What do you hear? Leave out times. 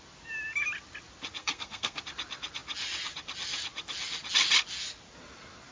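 Birds calling: short harsh calls and quick runs of rattling clicks, with a few brief whistled notes that slide down in pitch, over a faint steady hiss.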